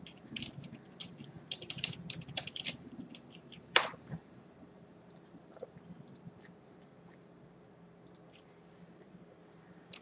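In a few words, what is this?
keyboard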